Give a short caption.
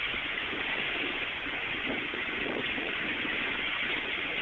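5-inch gauge ride-on locomotive, driven by a brushless electric motor through a chain drive, running steadily along the track: a steady hiss with some uneven rumbling.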